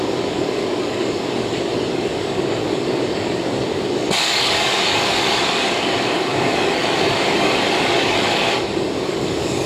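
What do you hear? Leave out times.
EF67 electric locomotive moving slowly on depot tracks, a steady rumble of wheels and running gear.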